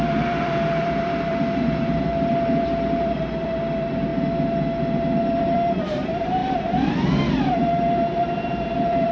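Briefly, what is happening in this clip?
Inside a 2008 MAN Lion's Classic CNG city bus: the Voith DIWA 864.3 automatic gearbox whines steadily over the rumble of the gas engine.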